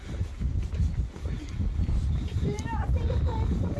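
Wind buffeting the microphone: a gusty low rumble, with a faint voice briefly heard about three seconds in.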